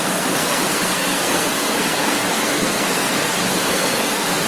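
A tall waterfall pouring into its plunge pool: a steady, even rush of falling water.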